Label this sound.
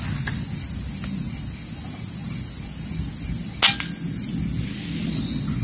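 rifle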